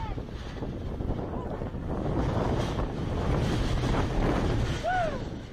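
Steel roller coaster train rolling along its track toward the station, a deep rumble of wheels with wind on the microphone that builds to a peak and then falls away about five seconds in.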